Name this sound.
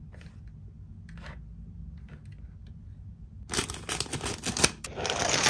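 handling clicks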